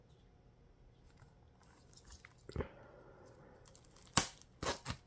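Plastic shrink wrap on a 4K Blu-ray case crinkling and snapping as it is handled and worked open at the spine. A few faint ticks give way to one sharp crackle about two and a half seconds in, then three loud sharp snaps near the end.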